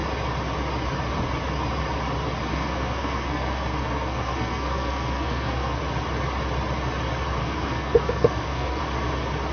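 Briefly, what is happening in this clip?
Kimchi stew cooking in a pot on a gas burner.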